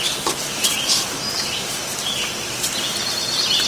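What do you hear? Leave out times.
Outdoor ambience.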